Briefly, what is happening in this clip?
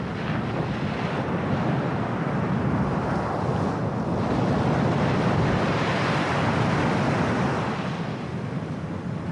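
Sea surf breaking on a beach.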